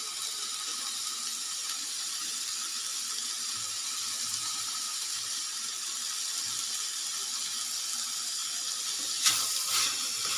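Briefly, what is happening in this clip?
A bean and tomato curry sizzling steadily in an open steel pan.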